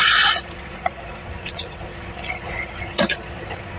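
Close-miked wet eating sounds of fish head curry eaten by hand: a loud wet sound for about half a second at the start, then faint small clicks and one sharp click about three seconds in.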